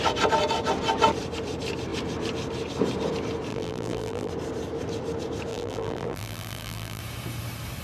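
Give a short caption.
A toothbrush scrubbing oily residue off an engine's cylinder head with quick back-and-forth strokes.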